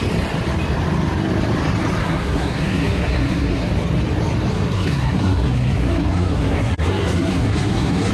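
Street traffic going by: motorcycles, cars and vans driving past with engines running and tyre noise, a steady low rumble. The sound cuts out for an instant about six and a half seconds in.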